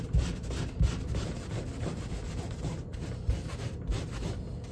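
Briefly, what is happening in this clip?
Wet wipe scrubbing quickly back and forth over wet acrylic paint on paper laid on a board, wiping the paint layer off.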